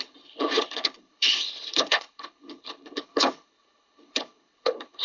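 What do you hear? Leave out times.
Small magnetic balls clicking and snapping together.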